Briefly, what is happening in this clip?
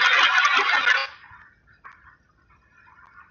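Harsh, noisy sound coming through a participant's open microphone over the video call.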